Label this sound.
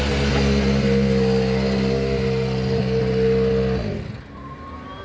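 rally car engine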